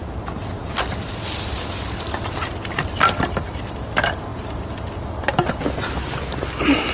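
Dry split sticks and bark being handled and laid down as kindling: a series of separate sharp wooden clicks and knocks, the loudest about two and a half seconds in, with light rustling between them.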